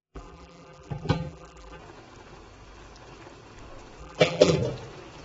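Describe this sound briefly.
Beef simmering in its own juices in a pan, a faint steady bubbling.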